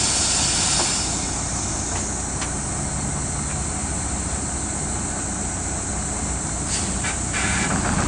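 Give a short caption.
Hino diesel city bus idling.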